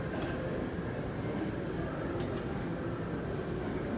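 Steady gym room noise with a couple of faint metallic clinks of weights.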